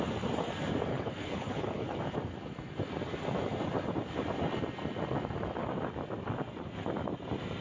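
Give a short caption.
Motorcycle on the move: steady wind buffeting the microphone, mixed with the bike's running and road noise.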